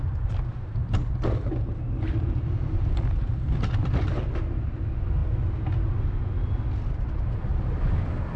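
Street noise heard while riding through a town: a steady low rumble with traffic, broken by scattered sharp clicks and rattles, most of them in the first half.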